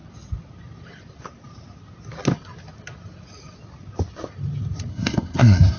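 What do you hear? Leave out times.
Small clicks and handling noise as the wires and connectors on an active speaker's amplifier board are worked by hand.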